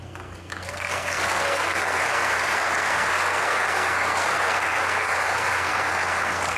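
Audience applauding, swelling about half a second in, holding steady, then starting to fade near the end.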